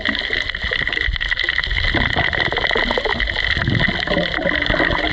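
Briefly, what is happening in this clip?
Water churning and bubbling around an underwater camera as a spearfisher swims and dives at night.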